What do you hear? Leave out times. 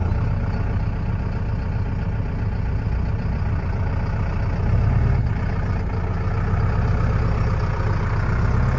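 Heavy diesel engine of construction machinery running continuously, revving up and settling back several times as it works.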